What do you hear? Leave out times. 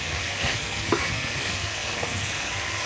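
Chopped onions and tomatoes sizzling in hot oil in a pan as they are stirred and sautéed, with the spoon scraping and knocking against the pan at irregular moments.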